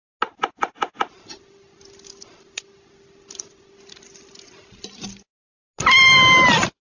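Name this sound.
cat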